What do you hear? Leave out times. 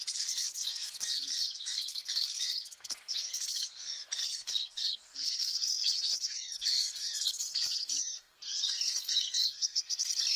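Sunbird lure call recording, for van Hasselt's sunbird (kolibri ninja) and crimson sunbird (sepah raja): a loud, unbroken stream of high-pitched chirps and fast twittering trills, many calls overlapping, with only a few brief breaks.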